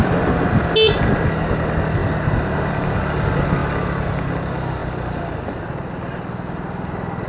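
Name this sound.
scooter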